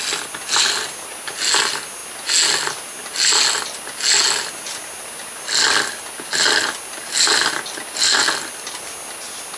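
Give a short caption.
Hands handling a small plastic electric motor kit.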